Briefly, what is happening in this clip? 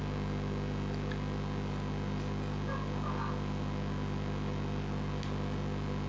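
A steady low hum made of several even tones that does not change.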